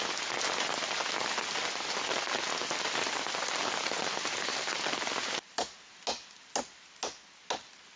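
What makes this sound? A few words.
knife chopping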